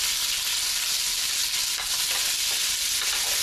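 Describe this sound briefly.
Onions, carrots and potatoes sizzling steadily in plenty of hot oil in a stainless steel pan, with a metal spoon stirring and scraping through them now and then.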